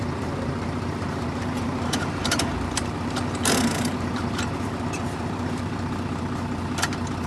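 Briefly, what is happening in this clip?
A compact tractor's diesel engine running steadily.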